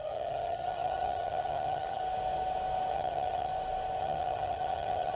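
Hot-air gun's fan motor spinning up with a rising whine, then blowing steadily with a constant whine over the rush of air. It is heating the double-sided tape under a phone's earpiece to soften it.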